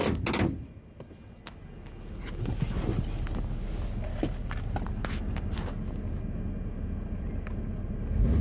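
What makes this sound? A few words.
car engine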